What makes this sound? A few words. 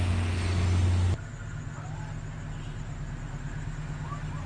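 train horn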